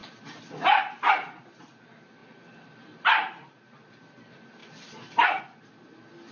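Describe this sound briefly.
A dog barking in short, sharp single barks.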